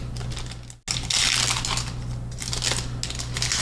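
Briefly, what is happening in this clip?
Foil wrapper of a Panini trading-card pack crinkling and tearing as it is ripped open by hand, over a steady low hum.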